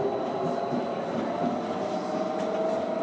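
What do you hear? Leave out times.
Edinburgh tram (CAF Urbos 3) heard from inside the passenger saloon while running.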